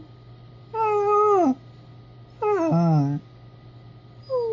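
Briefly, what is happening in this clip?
Basset hound howling.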